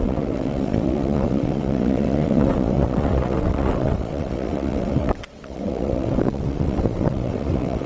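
Approaching diesel freight train, its Canadian Pacific locomotive giving a low, steady rumble mixed with wind buffeting the microphone. The sound briefly drops out about five and a half seconds in.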